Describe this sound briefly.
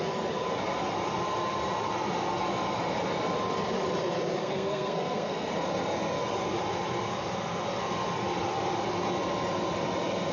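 Kirby Legend II upright vacuum cleaner running steadily with a whine.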